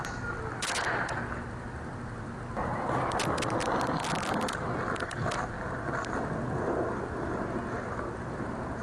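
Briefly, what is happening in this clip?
Skateboard wheels rolling on concrete, broken by sharp clacks as the board is popped and lands on the metal flat bar and the ground.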